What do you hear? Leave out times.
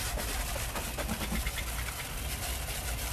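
Water jetting from a pistol-grip garden hose nozzle onto a car's wheel and tyre, rinsing it: a steady hiss and spatter of spray.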